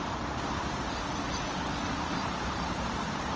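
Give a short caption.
Strong wind buffeting the microphone: a steady, low rumble.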